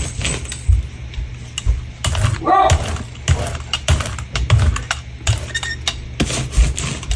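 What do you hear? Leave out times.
Irregular light clicks and taps of a rubber brayer and plastic stencil on a gel printing plate, with craft tools handled on the work table. A low steady hum runs underneath.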